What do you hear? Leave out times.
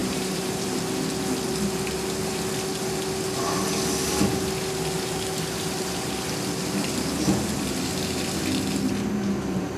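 Flood coolant spraying onto the workpiece inside a CyberTec UltraTurn UT250 CNC lathe, a steady watery hiss over the machine's steady hum.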